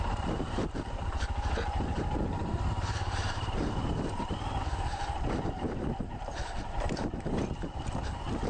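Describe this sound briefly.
Royal Enfield Himalayan motorcycle riding, its single-cylinder engine running continuously with a heavy low rumble that rises and falls.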